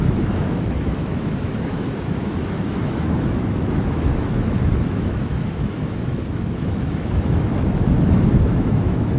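Ocean waves and surf: a steady deep rush that swells and eases slowly, rising a little near the start and again near the end.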